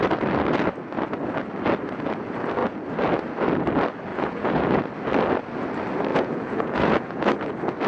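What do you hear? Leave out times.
Wind buffeting a helmet-mounted camera's microphone at a gallop, with irregular thuds from the horse's hooves and tack all through.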